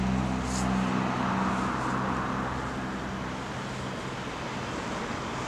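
Spirit box sweeping through radio frequencies, giving a steady rush of choppy static. A low hum of a few steady tones fades away over the first few seconds.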